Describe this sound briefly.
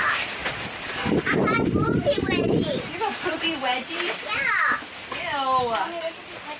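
A toddler whining and fussing in several high-pitched bursts, with short quieter gaps between them.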